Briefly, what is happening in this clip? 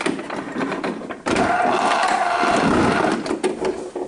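HP all-in-one inkjet printer's upper unit (service flap) being lifted open.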